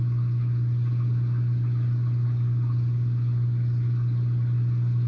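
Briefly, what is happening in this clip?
Reef aquarium equipment running: a steady low electric hum from the tank's pumps, with faint water movement over it.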